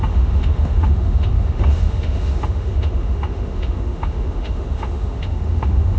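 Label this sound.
turn signal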